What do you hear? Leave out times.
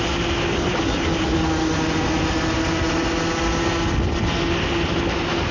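Comer 50cc two-stroke kart engine running flat out during a race, with steady wind and road noise.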